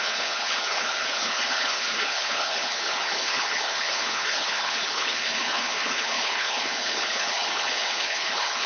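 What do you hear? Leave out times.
Deerma DX700 handheld stick vacuum cleaner's 600-watt motor running steadily, a loud rush of air with a steady whine; the strong suction and exhaust airflow are its normal running state.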